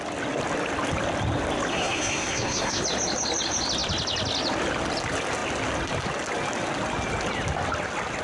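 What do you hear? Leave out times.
Small river flowing steadily.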